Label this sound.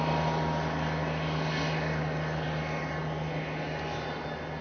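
diesel locomotive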